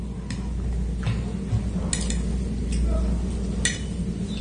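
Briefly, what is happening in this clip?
A bare hand mixing rice and chicken curry on a plate: wet squishes and fingers scraping and tapping the plate in several short, sharp strokes, with chewing. A steady low hum runs underneath.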